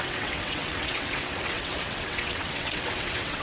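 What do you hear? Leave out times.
Steady rain falling, a continuous hiss of rain with the patter of many small drops ticking on surfaces close by.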